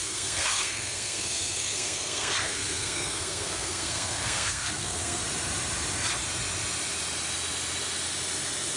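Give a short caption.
Dry steam hissing steadily from an Optima steamer's flat wand nozzle as it is sprayed into the fins of an HVAC coil.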